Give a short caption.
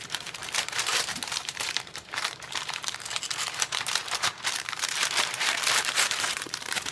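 Clear plastic cellophane bag crinkling and crackling as hands handle it and slide stenciled paper sheets in and out.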